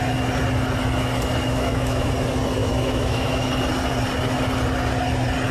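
Handheld torch burning with a steady hiss as it is passed over wet acrylic paint to pop air bubbles.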